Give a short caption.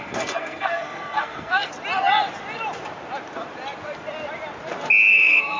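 Shouts and calls from players out on a football field.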